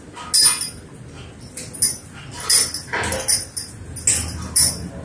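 Glass bangles on the wrists clinking together in about six short, irregular jingles as hands pluck mint leaves from their stems.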